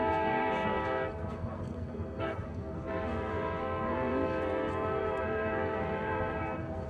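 Nathan Airchime K-5LAR24 five-chime locomotive air horn on an Alco C420 sounding its chord in two long blasts: the first cuts off a little under one and a half seconds in, and the second starts about a second and a half later and holds for nearly four seconds. A low rumble runs underneath.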